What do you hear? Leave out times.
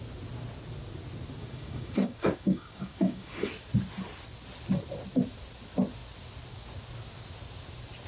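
Sharp clicks and knocks in a small wooden enclosure where a great horned owlet is being fed with forceps.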